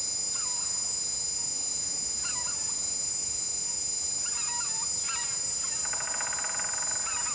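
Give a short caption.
Wild birds calling over a steady, high insect drone.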